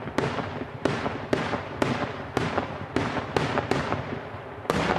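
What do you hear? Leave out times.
Daytime aerial fireworks shells bursting as loud bangs, each trailing off in a long rolling echo.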